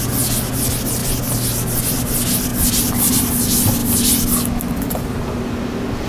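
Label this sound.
whiteboard eraser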